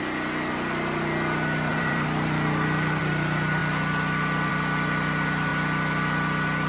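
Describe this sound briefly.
DuroMax XP10000E generator's 18 hp, 439 cc single-cylinder engine started by its electric starter from the remote-start circuit.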